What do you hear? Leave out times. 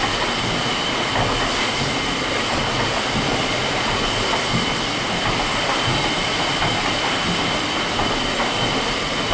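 Large cross tandem compound steam mill engine running: a steady, even wash of steam hiss and machinery noise.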